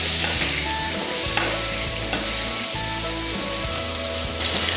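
Raw mango slices sizzling in hot oil in a kadhai on a medium gas flame, stirred with a wooden spatula that scrapes lightly against the pan.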